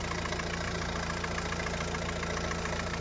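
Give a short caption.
Opel Z17DTH 1.7 four-cylinder turbodiesel idling steadily with diesel clatter, heard up close with the bonnet open.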